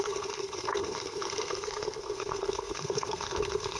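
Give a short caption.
Underwater sound picked up through a camera's waterproof housing: a steady, muffled rushing of water with scattered small clicks and crackles.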